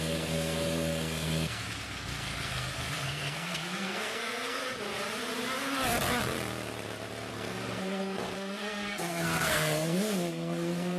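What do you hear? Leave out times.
Toyota GR Yaris Rally1 rally car driven hard on a test stage, its engine revs climbing and dropping sharply again and again through the gear changes as it approaches and passes, with tyre noise.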